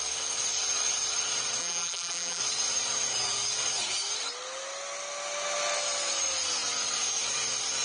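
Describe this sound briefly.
Corded angle grinder cutting through the steel diagonal struts of a car seat frame, its motor whining steadily under load.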